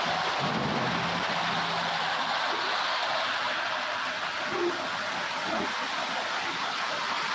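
Steady outdoor hiss in snowfall. A low hum comes in a little after a second and lasts about a second and a half, and a single short, low hoot-like note sounds about four seconds in.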